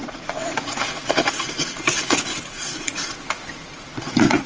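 Pleated paper rosette rustling and crinkling as it is handled, with scattered light clicks, then a short double knock near the end.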